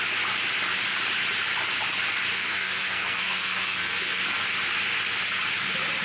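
Potato pieces and whole tomatoes deep-frying in hot oil in a large wok: a steady, even sizzling hiss.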